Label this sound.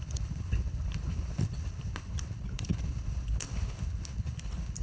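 wood fire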